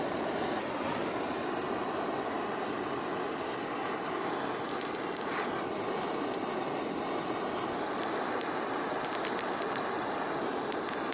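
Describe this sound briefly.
Scattered light clicks and knocks.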